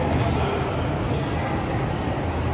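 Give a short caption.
Volleyball quick attacks in a large gym: the hitter's hand smacks the ball and it hits the floor and bounces, with the hall ringing after each impact.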